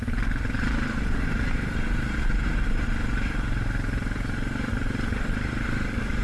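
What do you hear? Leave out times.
2002 Honda Foreman 450 ATV's single-cylinder four-stroke engine running steadily as the quad rides through snow, with some light clatter.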